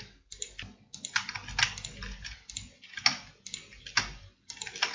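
Computer keyboard being typed on: an irregular run of faint key clicks, a few a second, as lines of code are entered.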